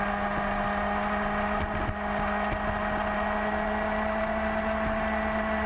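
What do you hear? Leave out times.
Sport motorcycle engine running at speed over a low rush of wind noise.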